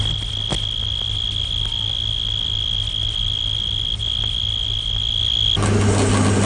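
A night insect's steady high-pitched trill over a faint low hum. About five and a half seconds in it cuts off, and the whirring run of a film-editing machine takes over, with a low hum.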